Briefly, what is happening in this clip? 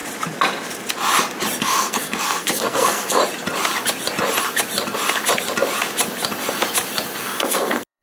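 Hartwell FASPLINT vacuum splint being evacuated with a hand pump.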